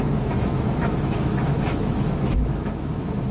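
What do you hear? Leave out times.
Hoover washer-dryer tumble-drying a load.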